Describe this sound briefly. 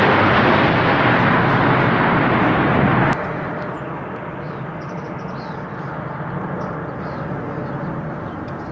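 A large formation of RAF Eurofighter Typhoon jets passing overhead.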